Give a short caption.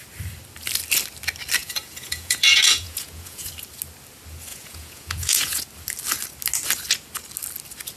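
Glossy slime handled by hand: scattered sticky crackles and pops as it is pulled and squeezed, with a few sharp clicks.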